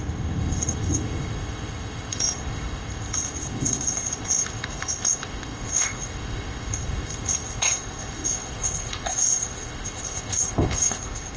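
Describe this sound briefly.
A cat batting and pawing at a string toy on a carpet-covered scratching ramp: irregular taps, scratches and light high clicks.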